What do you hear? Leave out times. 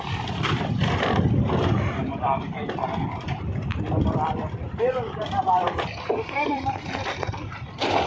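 Indistinct voices of people talking, with scattered knocks and a low rumble underneath.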